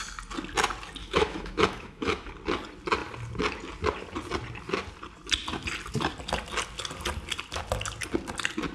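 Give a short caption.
People biting into and chewing crispy deep-fried chicken in a perilla-leaf batter. Dense, irregular crunching and crackling of the fried crust goes on throughout.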